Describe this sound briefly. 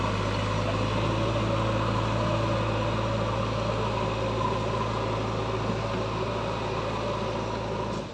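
JCB backhoe loader's diesel engine running as the machine digs and lifts, its level rising and falling with the work.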